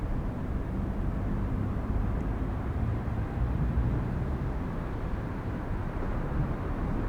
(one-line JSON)
{"title": "Berlin: Vermessungspunkt Friedelstraße / Maybachufer - Klangvermessung Kreuzkölln ::: 12.01.2012 ::: 01:17", "date": "2012-01-12 01:17:00", "latitude": "52.49", "longitude": "13.43", "altitude": "39", "timezone": "Europe/Berlin"}